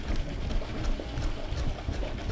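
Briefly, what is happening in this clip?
Pot of boiled lentils being drained into a sink: a steady pour of cooking water splashing.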